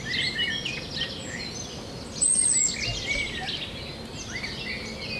Soundscapes > Nature
common birds in britany spring countryside 2
Birds from june 2023, in the afternoon just after a rain. Robin (rouge gorge), blackcap (fauvette a tete noire), blackbird (merle), wren (troglodyte mignon) commun chiffchaff (pouillot véloce), wood pigeon (pigeon ramier), chaffinch (pinson), moineau (sparrow)...according to Merlin Bird Id.
bird, birds, birdsong, Britany, countryside, field-recording, France, nature, plane, robin, spring